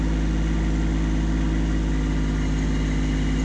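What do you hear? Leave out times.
Kubota B2601 compact tractor's three-cylinder diesel engine running steadily while its front loader and grapple handle a log.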